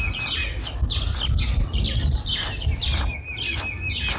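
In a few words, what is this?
bird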